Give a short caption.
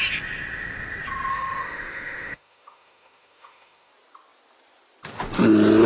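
A string of different animal calls, cut one after another.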